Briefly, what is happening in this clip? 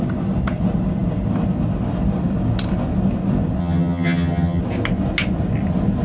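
Hand hammer striking steel on an anvil, driving a broken drill bit through a red-hot hook to punch a small nail hole.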